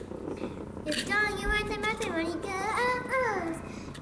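A child's voice singing or vocalizing without clear words, the pitch gliding up and down, starting about a second in and stopping shortly before the end.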